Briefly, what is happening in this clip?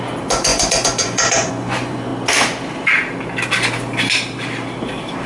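Kitchen handling sounds: a measuring spoon and an oil bottle being set down and put aside by a wire dish rack, giving scattered clicks and clinks.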